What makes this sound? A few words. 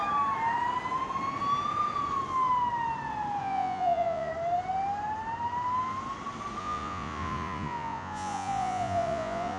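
police siren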